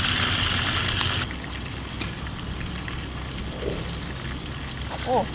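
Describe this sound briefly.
Food frying in a pot on a portable gas camp stove.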